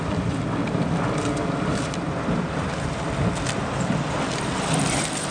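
Outboard motor of a following motorboat running steadily, a low even hum, with a few faint clicks over it.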